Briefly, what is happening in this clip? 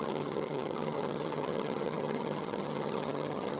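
Steady, loud rumble and rush of running noise, heard from a vehicle travelling at speed alongside a New Zealand Railways Ja-class steam locomotive. The locomotive working under steam is mixed in, with no distinct beat.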